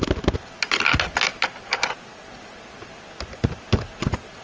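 Typing on a computer keyboard: a fast run of keystrokes over the first two seconds, a pause, then a few separate keystrokes near the end.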